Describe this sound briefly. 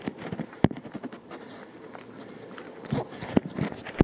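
Irregular clicks, knocks and rustling.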